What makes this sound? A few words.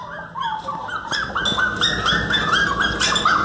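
dog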